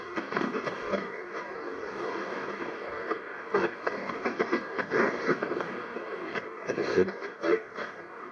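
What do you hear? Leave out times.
Nordmende Phonosuper valve radio's loudspeaker giving hiss and crackling static as it is tuned between stations on the AM bands, with clicks and brief scraps of signal.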